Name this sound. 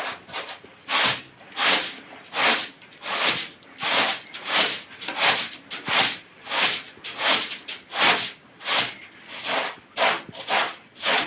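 broom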